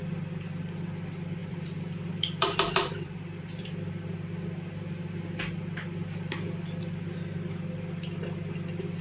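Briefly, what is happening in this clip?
Kitchen handling sounds: a ladle stirring and knocking in an aluminium pressure-cooker pot of stew.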